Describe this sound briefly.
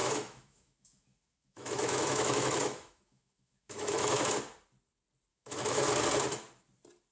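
Overlocker (serger) stitching a curved sleeve seam in stop-start runs.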